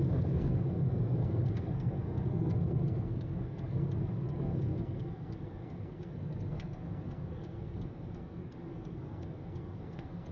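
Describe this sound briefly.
A car driving.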